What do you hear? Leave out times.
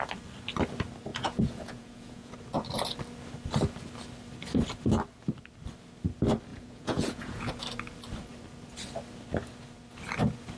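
Heavy upholstery-weight canvas rustling and sliding on a tabletop as it is handled and pinned together around a decorative cord, with scattered small clicks and taps of the pins, over a faint steady hum.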